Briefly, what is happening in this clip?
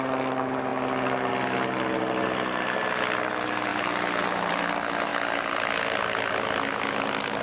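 Mi-8-type military helicopter flying low overhead: its rotor and twin turbine engines make a steady drone with a whine of even tones.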